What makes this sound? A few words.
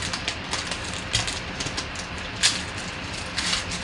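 foil wrapper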